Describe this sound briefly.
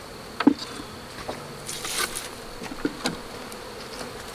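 A mass of honeybees buzzing in a dense, steady hum from a hive torn open by a bear, the colony spilled out over the ground. A few sharp knocks cut through.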